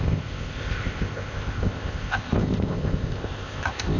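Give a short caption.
Wind buffeting the microphone of a camera riding along on a bicycle: a steady, loud low rumble.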